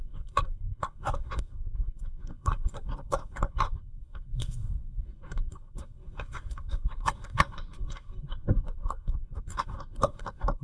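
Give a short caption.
Thick, wet slime paste of Pond's powder and sugar being stirred and pressed in a glass bowl with a silicone brush, making quick sticky squelching clicks.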